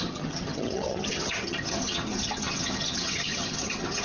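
Kitchen tap running into a sink while dishes are washed by hand, with short clinks and splashes; the water gets louder about a second in.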